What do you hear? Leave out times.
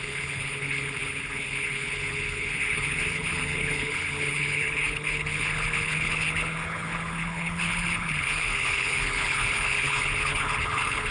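Vehicle engine running on a drive, with wind noise.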